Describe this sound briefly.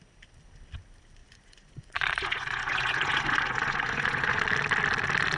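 Underwater noise picked up by a camera in its waterproof housing.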